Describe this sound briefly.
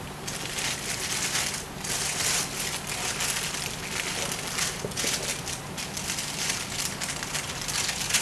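Paper wrapper of a sterile glove package being handled, opened and unfolded flat, with crinkling and rustling that comes and goes.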